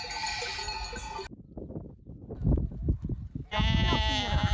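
Flock bells ringing in many pitches, cut off suddenly about one and a half seconds in; a low rumble with knocks follows, then a loud bleat from the flock of sheep and goats near the end.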